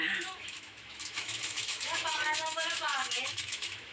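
A run of rapid light clicks and ticks while ground pepper is shaken from a packet over fish in a stainless steel pot, with a voice heard briefly over them in the middle.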